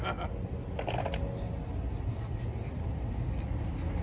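Rubbing and handling noise from a freshly cut piece of 2-inch PVC pipe, briefly at the start and again about a second in, over a steady low rumble.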